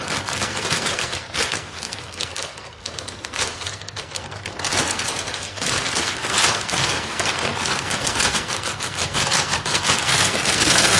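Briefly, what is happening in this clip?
Brown paper strip being pulled away from the wall at a double-cut wallpaper seam and crumpled by hand into a ball.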